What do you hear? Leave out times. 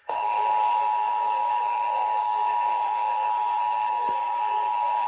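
Emergency Alert System attention signal, the steady two-tone alarm of 853 and 960 Hz played together.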